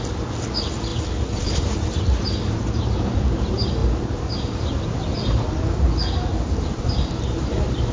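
A short, high chirp, each one falling slightly in pitch, repeated evenly about three times every two seconds over a steady low background rumble.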